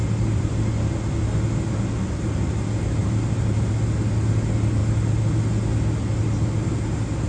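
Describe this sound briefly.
Steady cabin noise inside a Boeing 777-206ER taxiing after landing: the GE90 turbofan engines at idle, with a strong low hum and faint steady whines over an even rush.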